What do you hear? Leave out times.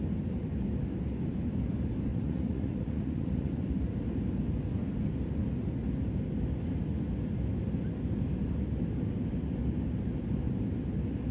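Steady low rumble of jet airliner cabin noise, engines and rushing airflow, heard inside the cabin at a window seat.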